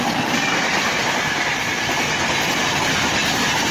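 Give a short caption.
An electric-hauled passenger express passing at speed.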